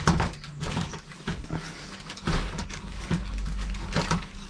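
Hand pipe cutter being turned around a thick aluminium bike fork steerer tube: the cutting wheel scrapes and clicks in uneven strokes as it bites into the tube. A steady low hum runs underneath.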